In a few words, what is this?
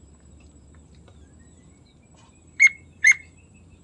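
bulbul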